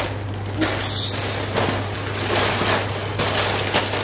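Close rustling and knocking from handling right at the microphone, a run of irregular clicks and scrapes, over a steady low hum.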